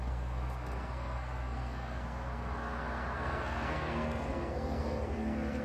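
A road vehicle passing close by: a rush of tyre and engine noise that swells to a peak about halfway through and then fades, over a steady low rumble.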